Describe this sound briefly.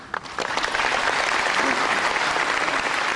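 Audience applauding.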